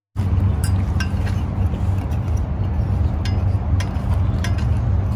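Scattered light metallic clinks of a fork and a stainless steel saucepan as instant noodles are stirred and the pan is tipped out onto a plastic plate. A steady low hum runs under them.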